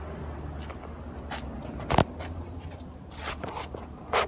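Handling noise from a handheld camera being moved around: soft rustles and a few clicks, with one sharper knock about two seconds in, over a low steady hum.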